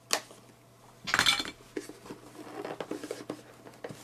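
A small cardboard product box being opened by hand: a sharp click, then a short loud rasp of cardboard about a second in, followed by rustling and light clicks as the packaging is handled.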